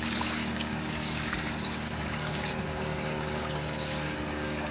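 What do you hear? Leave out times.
Small river waves lapping at a sandy shore, a continuous even wash, under a steady low hum.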